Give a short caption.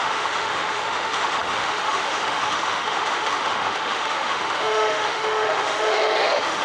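Multi-chime air horn of a Norfolk Southern GE C40-9W diesel locomotive.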